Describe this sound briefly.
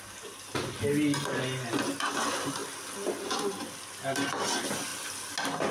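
A metal spoon stirring and scraping chicken pieces around a steel pot while they sizzle in hot oil, with repeated clinks of the spoon against the pot.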